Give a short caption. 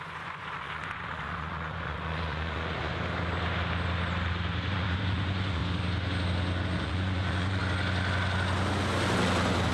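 Scania R500 truck's V8 diesel on straight pipes, pulling a trailer past.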